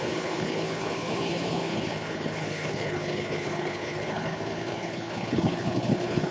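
Radio-controlled scale model Caterpillar wheel loader running with a steady motor whine as it pushes gravel, with a few low knocks about five and a half seconds in.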